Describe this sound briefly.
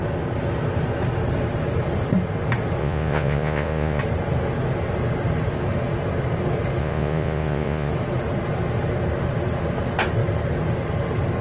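Steady hum of a running kitchen appliance fan.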